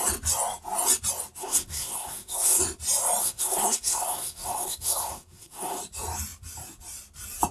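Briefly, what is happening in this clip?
Steel knife edge scraped back and forth across a diamond sharpening stone in a Hapstone T1 guided sharpener: a long, steady run of quick scraping strokes.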